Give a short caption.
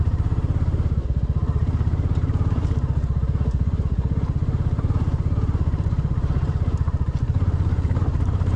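Royal Enfield Classic 350's single-cylinder engine running steadily as the motorcycle is ridden.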